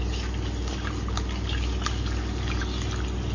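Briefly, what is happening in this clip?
Eggs frying in oil in a non-stick pan: a steady sizzle full of small scattered crackles and pops, over a low steady hum.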